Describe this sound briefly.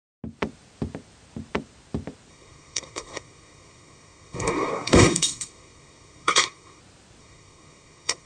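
Kitchen food-preparation sounds.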